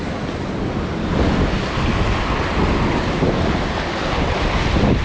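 Heavy sea swell surging and breaking over rocks, with wind buffeting the microphone.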